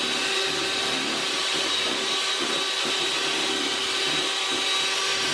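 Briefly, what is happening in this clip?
Hamilton Beach electric hand mixer running steadily at one speed, its beaters whipping instant coffee, sugar and hot water into a thick foam in a plastic bowl: a constant motor whine over a whirring hiss.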